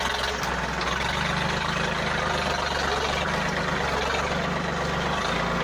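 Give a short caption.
Yanmar 1145 tractor's diesel engine running steadily while pulling a five-shank subsoiler through the soil, its note stepping up and down with the load. A few short knocks stand out over it.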